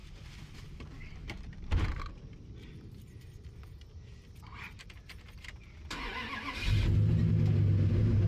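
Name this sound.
truck engine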